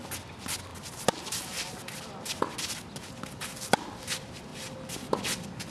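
Tennis rally: a ball struck by rackets four times, evenly about a second and a third apart, each hit a sharp ringing pop. Between the shots, tennis shoes scuff and slide on the gritty surface of a clay court.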